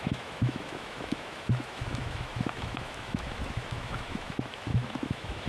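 Rain pattering, with irregular close taps and a few soft low thumps scattered through it.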